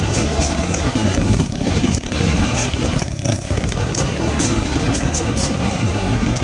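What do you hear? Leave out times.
Steady in-car driving noise: the car's engine and its tyres running on wet asphalt, a continuous low rumble with road hiss.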